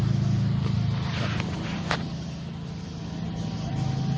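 Steady low hum of an idling engine, with a plastic coolant reservoir being pulled loose and lifted out by hand; a single sharp click about two seconds in.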